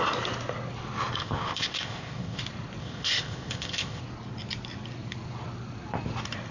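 Light, scattered metallic clicks and small scrapes of a reflector's bracket, screws and little nuts being fitted by hand onto the metal cage of an Atom 440 bicycle pedal, the loudest click about three seconds in.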